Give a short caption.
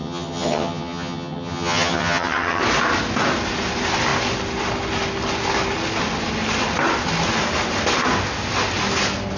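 Plastic packaging crinkling and rustling in bursts as a kayak paddle is pulled from its plastic sleeve, mixed with short clicks and knocks of handling.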